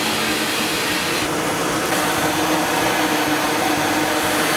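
Drill press and a dust-extraction vacuum running steadily while a Forstner bit bores a shallow hole in an MDF insert, the vacuum hose drawing air and chips at the bit.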